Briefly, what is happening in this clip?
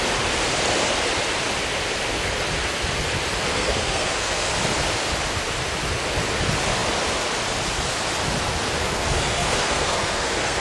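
Steady seaside ambience: wind and the wash of the sea, with gusts rumbling on the microphone.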